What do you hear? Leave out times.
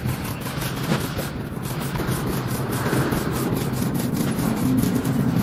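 Small paint roller being worked back and forth over wet black paint on a wooden board: faint rubbing, rolling strokes.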